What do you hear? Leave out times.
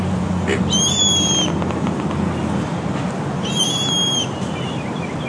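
Common gallinule (moorhen) chick peeping.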